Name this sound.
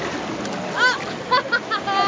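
children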